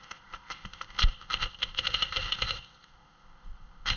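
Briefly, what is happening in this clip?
Airsoft guns firing.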